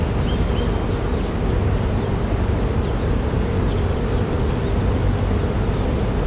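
Many honey bees buzzing together in a steady hum around an opened hive and a board crowded with bees.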